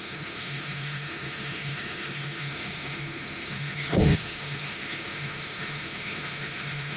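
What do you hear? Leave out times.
Air-driven spray nozzle of a compressor-fed parts-washing cabinet hissing as it blasts washing solution onto a greasy part.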